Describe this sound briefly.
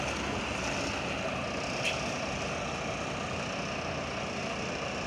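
Volvo B9TL double-decker bus pulling away, its engine getting louder as it passes close by.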